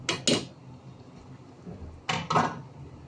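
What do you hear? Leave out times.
Metal spoon scraping and tapping against the inside of a steel jar as ground chutney is scooped out.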